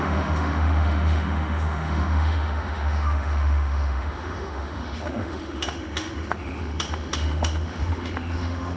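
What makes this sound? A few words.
clicks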